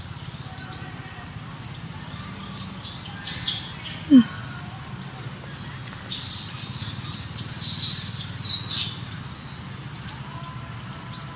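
Wild birds chirping in forest, repeated short dipping notes and thin high whistles, over a low steady hum. Clusters of close rustling and clicking come through the middle, and one short rising squeak a little over a third of the way in is the loudest sound.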